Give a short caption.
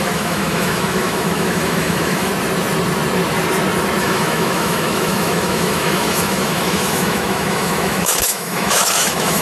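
Steady workshop drone and hiss.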